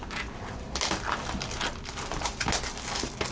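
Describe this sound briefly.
Plastic shrink wrap on a cardboard trading-card hobby box being slit with a utility knife and crinkled as it is pulled off, with scattered clicks and taps from the box being handled.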